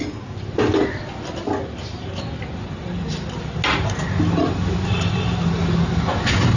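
A few scattered clinks and knocks of kitchen utensils against metal cookware, the loudest about three and a half seconds in, over a low steady hum.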